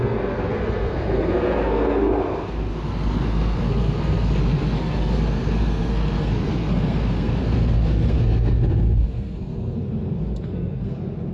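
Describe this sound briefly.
WashTec SoftCare Prevo rollover car wash working over the car, heard from inside the cabin.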